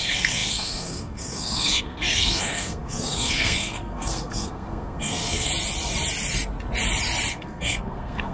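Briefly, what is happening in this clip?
Aerosol spray-paint can hissing in long bursts, broken by short pauses as the nozzle is released and pressed again, while fill colour is sprayed onto a train car.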